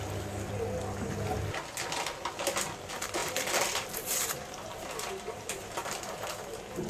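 Small paper seasoning sachet crinkled and torn open by hand, a run of crackly rustles for two or three seconds, loudest just before the packet comes open. A low hum cuts off about two seconds in, just before the rustling starts.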